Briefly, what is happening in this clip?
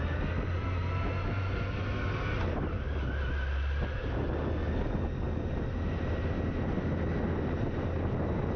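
Honda X4 motorcycle's inline-four engine under way, its pitch rising as it accelerates.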